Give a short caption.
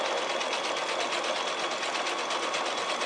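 Domestic sewing machine stitching a quilt-as-you-go block through fabric strips, batting and backing.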